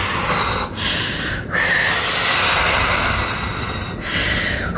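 A woman breathing audibly close to the microphone: a few breaths in and out, one of them drawn out for about two seconds.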